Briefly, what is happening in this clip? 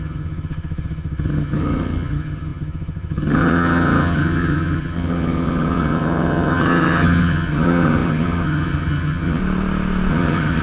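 Supermoto motorcycle engine running hard, its pitch rising and falling repeatedly as the rider accelerates, shifts and rolls off the throttle, heard from the rider's helmet.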